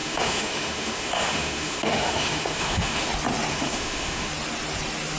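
Metal spoon stirring a runny sour-cream and melted-butter dough mix in a mixing bowl, knocking against the bowl in irregular clicks that stop about four seconds in, over a faint steady low hum.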